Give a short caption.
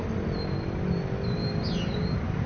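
Street traffic noise: a steady low rumble of road vehicles.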